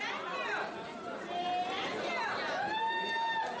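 A man speaking into a microphone with chatter around him, holding one long drawn-out syllable near the end.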